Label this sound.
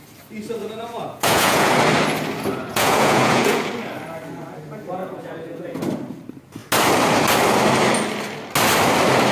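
gunshot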